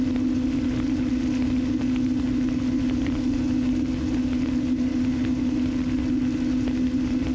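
Electric motor and propeller of an RMRC Strix Strato-Surfer FPV plane running steadily in cruise flight, one unchanging hum, heard through the onboard GoPro with a low rumble of wind on its microphone.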